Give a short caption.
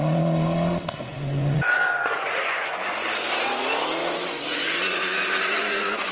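Rally car engines at full throttle in several short clips with abrupt cuts between them. The pitch climbs through the gears and drops on gear changes and braking, over the noise of tyres on loose gravel.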